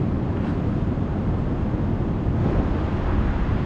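Steady outdoor ambient noise with a heavy, uneven low rumble and no distinct events.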